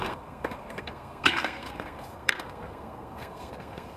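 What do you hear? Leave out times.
BMX bike rolling on skatepark concrete, tyres on rough concrete, with a few sharp knocks and clacks of the bike landing and hitting obstacles.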